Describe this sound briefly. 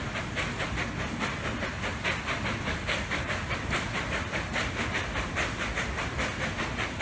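Durango & Silverton No. 481, a K-36 2-8-2 narrow-gauge steam locomotive, under way with its passenger train.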